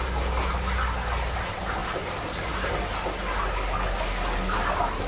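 Tap water running steadily into a kitchen sink while pieces of beef skin are rinsed under it by hand.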